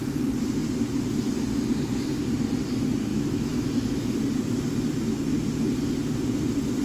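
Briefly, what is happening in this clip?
Boeing 777-9's GE9X jet engines running at low power, a loud, steady, deep drone.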